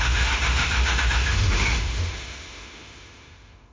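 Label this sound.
car engine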